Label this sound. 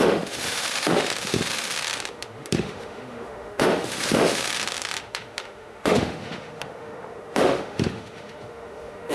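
fireworks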